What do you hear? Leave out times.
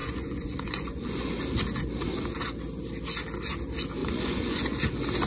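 Trading cards being flipped through by hand, one card at a time: faint, irregular flicks and slides of card stock over a low, steady background hum.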